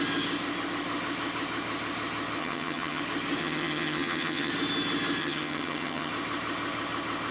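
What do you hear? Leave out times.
Cummins diesel idling with its HE351VE variable-vane turbo in quick warm-up mode, vanes closed to build back pressure as an exhaust brake does. The vanes give a hiss over the idle with a few faint whistles falling slightly in pitch.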